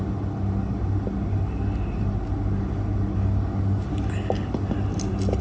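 Small clicks of hands working an electric plug with a screwdriver, with one sharp click about four and a half seconds in and a few lighter ticks after it, over a faint steady low hum.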